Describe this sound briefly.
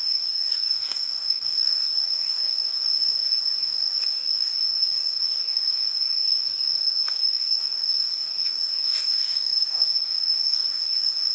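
Insects keeping up a continuous high-pitched trill at one steady pitch, with a few faint scattered clicks.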